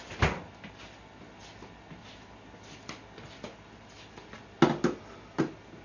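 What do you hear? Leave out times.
Scattered knocks and clatter of kitchen containers being moved about while a dish of chopped onions is searched for.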